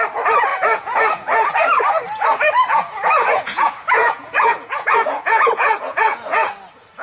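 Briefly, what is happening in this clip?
A pack of boar-hunting dogs baying and yelping without a break, many voices overlapping.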